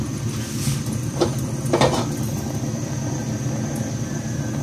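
Gas stove burner running with a steady low rumble, with a few light knocks and a cluster of clatter near the end as the wok is handled on the burner.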